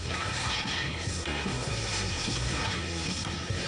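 A pepper sauce of brandy, milk, butter and mustard bubbling and sizzling in a cast-iron skillet while it is stirred with a metal ladle, with a few light clicks of the ladle against the pan.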